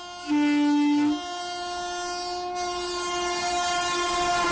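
Approaching WAP-7 electric locomotive sounding a long horn that grows louder and drops in pitch near the end as it passes, giving way to the rumble of the train going by. A second, louder and lower horn blast sounds briefly about half a second in.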